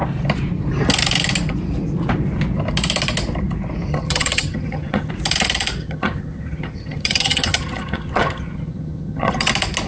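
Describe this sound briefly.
A torque wrench ratcheting in short strokes as it tightens the oil cooler bolts on a 6.0 Powerstroke oil filter housing to sixteen foot-pounds.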